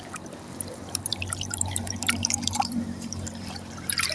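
Seawater lapping and dripping right at the microphone, the camera held at the water's surface, with many small irregular drips and splashes over a steady low hum.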